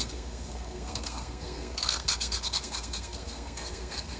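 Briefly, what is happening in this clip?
Felt-tip marker drawing on paper in clusters of short strokes, over a steady low hum.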